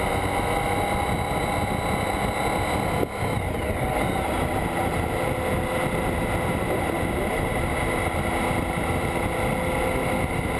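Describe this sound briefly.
Motorcycle riding at speed, heard from a camera mounted on the bike: steady wind rush and road noise over the engine, whose note rises a little as the bike gathers speed from about 40 to 55 mph.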